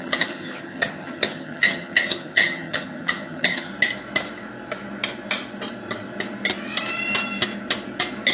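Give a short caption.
Cake batter being scraped out of a mixing bowl into an aluminium tube pan.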